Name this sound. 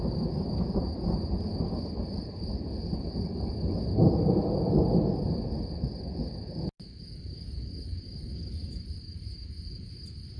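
thunder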